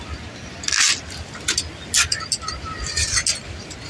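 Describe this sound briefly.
Green vegetable stalks being peeled and cut on a bonti, a curved blade fixed upright in a wooden base: irregular crisp clicks and short scrapes as the blade strips the skin and slices through the stalks.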